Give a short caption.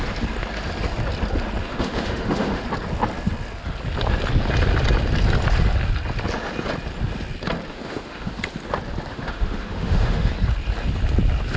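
Mountain bike rolling along a dirt trail: wind rushing over the camera's microphone, with many small knocks and rattles from the tyres and bike over bumps.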